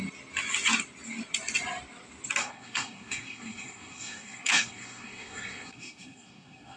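A handful of sharp clicks and taps from a laptop's case being handled on a wooden table, the loudest about four and a half seconds in.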